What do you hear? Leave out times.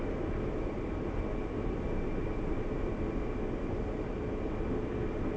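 2018 Mitsubishi Xpander's 1.5-litre four-cylinder engine, on a Stage 1 ECU tune, pulling steadily at full throttle near 6,000 rpm in top gear.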